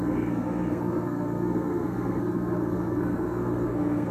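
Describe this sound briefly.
Steady low mechanical hum with a few held low tones, unchanging throughout.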